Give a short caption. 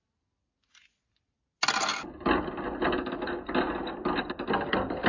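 Plastic balls rolling and clattering through a Kumikumi Slope plastic marble run: a steady stream of clicks, rattles and small knocks as they run down chutes, circle the funnel dishes and drop through the tube pieces.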